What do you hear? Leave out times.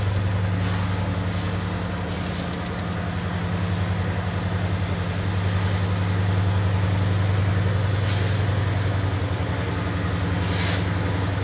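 Diesel engines of double-headed CC 205 diesel-electric locomotives running at low throttle as the loaded coal train creeps forward, a steady low drone.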